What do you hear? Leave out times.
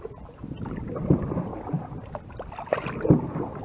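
Canoe paddle strokes in lake water.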